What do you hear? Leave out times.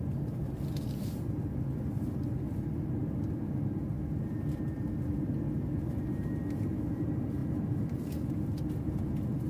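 Car driving steadily, its engine and tyre noise a low, even rumble heard from inside the cabin, with a few faint ticks here and there.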